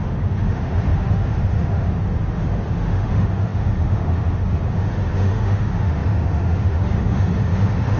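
A long train passing close by: a loud, steady rumble that lasts throughout.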